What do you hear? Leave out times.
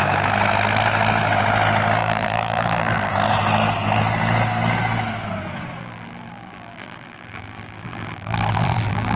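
Ford 6640 tractor's diesel engine working under load as it pushes soil with a front blade and drags a disc harrow.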